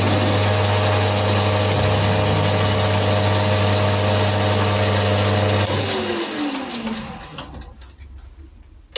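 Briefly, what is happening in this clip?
Metal lathe turning a cast metal blank: a steady motor hum with the hissing noise of the tool cutting.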